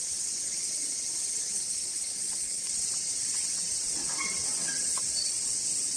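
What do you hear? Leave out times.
Steady high-pitched drone of summer insects.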